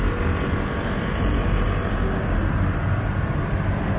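Steady city street noise, mostly a low traffic rumble, with no single event standing out.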